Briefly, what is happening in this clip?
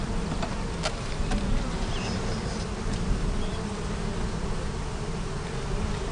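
Honeybees buzzing in a steady hum over an opened hive. A few short sharp clicks come through it, from a metal hive tool prying at the wooden frames.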